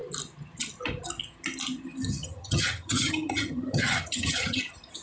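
A person eating by hand close to the microphone: irregular wet clicks and smacks of chewing and of fingers picking squid adobo from a plate.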